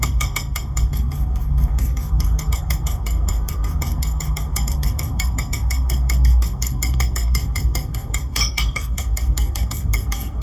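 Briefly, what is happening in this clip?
Metal palette knife scraping and spreading thick paint across a smooth surface.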